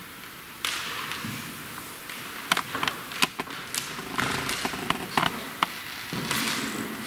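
Scattered light knocks and taps over a soft hiss as people move about and settle: the priest sitting down in his chair and the reader getting ready at the wooden lectern. The knocks come thickest in the middle of the stretch.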